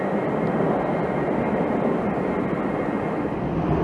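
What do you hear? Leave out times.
E-2 Hawkeye aircraft flying overhead, their twin turboprop engines giving a steady engine noise with a low hum underneath.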